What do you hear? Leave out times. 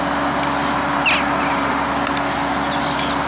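Gulls calling over and over in short, harsh calls above the steady, distant hum of a Fendt 720 tractor's engine.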